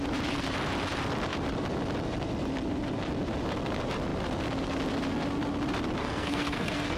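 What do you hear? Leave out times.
Vehicle engine running at high, steady revs, its pitch easing slowly lower, under heavy wind rumble on the microphone.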